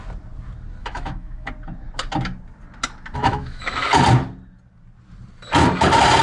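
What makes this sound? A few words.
power tool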